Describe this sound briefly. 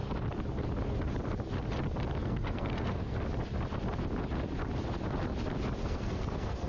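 Motorboat running at speed on open water: a steady, noisy rush of engine, hull and water, with heavy wind buffeting the microphone.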